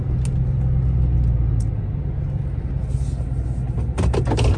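Chevrolet Silverado pickup's engine running at low speed, heard from inside the cab as a steady low rumble. A short run of sharp clicks and knocks comes about four seconds in.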